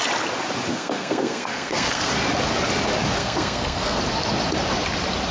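Canoe paddles dipping into water with light splashing and trickling, over a steady wash of water noise, with a few sharp knocks and a low thump near the end.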